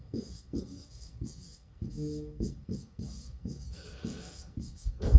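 Pen writing in short scratching strokes, about two a second, as an answer is written out.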